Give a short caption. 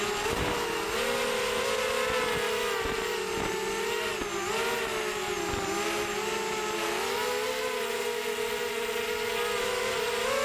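ZMR250 racing quadcopter's four brushless motors and propellers whining, heard from the onboard camera. The pitch swoops up and down again and again as the motor speed changes.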